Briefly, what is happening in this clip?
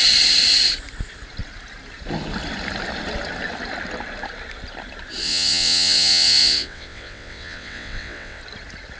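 Scuba diver breathing underwater through an open-circuit regulator.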